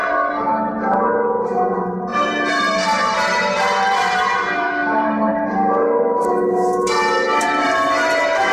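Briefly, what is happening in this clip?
Change ringing on the Washington National Cathedral's ring of ten tower bells, rung by hand with ropes: the bells strike one after another in continuous rows, their ringing overlapping.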